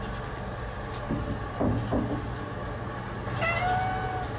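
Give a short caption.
Domestic cat meowing.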